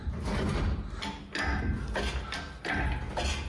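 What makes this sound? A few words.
engine hoist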